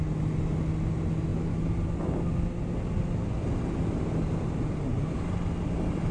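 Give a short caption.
Supercharged inline-four of a Kawasaki H2 motorcycle running at steady revs under heavy wind rush on the microphone.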